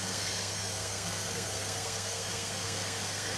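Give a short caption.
CNC lathe running a turning operation on a metal part: a steady machine hum from the spindle, with a higher hiss that switches on and off several times as the tool works.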